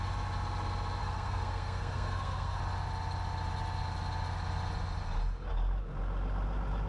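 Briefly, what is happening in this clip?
Grain truck's engine running steadily at idle just after being started.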